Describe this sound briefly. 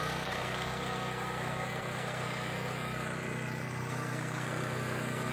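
Husqvarna Soff-Cut 150 gas-powered early-entry saw running steadily, its diamond blade cutting a control joint into green concrete.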